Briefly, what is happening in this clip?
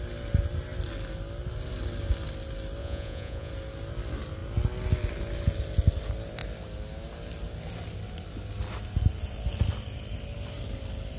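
A steady motor-like drone that wavers slightly in pitch, with soft irregular thumps of footsteps on a leaf-covered dirt path.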